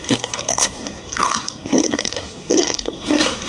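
A child biting and chewing dry, uncooked instant noodles, with irregular crunches, the sharpest about a second in.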